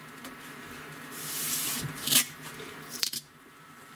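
Crepe masking tape being pulled off its roll: a hissing rip that swells about a second in and ends in a sharp peak, followed by a few quick crackles.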